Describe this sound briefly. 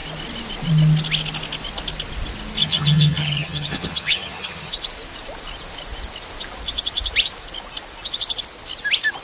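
Wetland bird chorus from a recreated reedbed soundscape. It opens with fast, high chirping trills.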